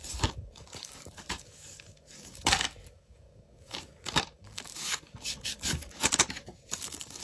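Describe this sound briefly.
Plastic shrink wrap on a Blu-ray case being picked at and torn off.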